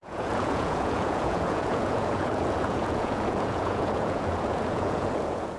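A steady rushing noise like rain or running water, starting about a quarter second in and easing off slightly just before the end.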